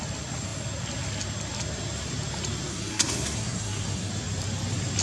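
A steady low background rumble, with a few faint crackles of dry leaves being stepped on, about three seconds in and again near the end.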